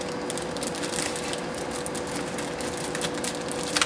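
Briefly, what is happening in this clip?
Small plastic zip bag and paper cards being handled, giving scattered crinkles and clicks over a steady faint hum.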